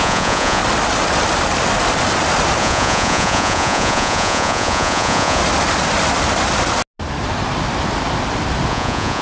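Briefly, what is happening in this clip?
Fountain jets splashing into their basin: a steady rush of falling water.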